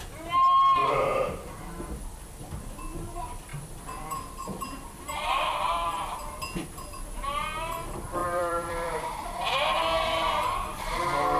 Mas-Saint-Chély, France - 3 o'clock in the barn
It's 3AM. The night is very cold. I'm trying to sleep in the barn. Lambs were recently removed to another cowshed. Alls sheeps are shooting, because of the removed lambs. There's no moment it stops. How do these animals find a breather ?